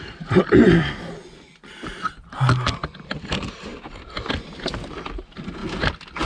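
Loose brick and stone rubble knocking and scraping under someone moving across it, in scattered short knocks, with a short grunt about half a second in.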